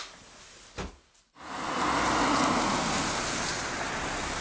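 A couple of short knocks, then after a brief hush a compact sedan driving slowly by, with a steady rush of road and engine noise.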